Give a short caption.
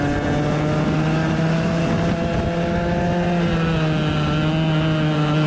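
100cc two-stroke go-kart engine running hard at high revs, heard from onboard.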